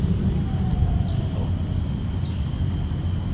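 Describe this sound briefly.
Outdoor ambience: a steady low rumble under a steady high whine.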